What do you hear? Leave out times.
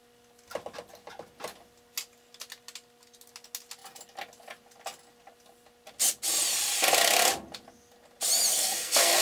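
Cordless drill-driver run in about six short bursts on screws in a furnace cabinet, with small clicks and metal clinks between them. A faint steady hum sits underneath.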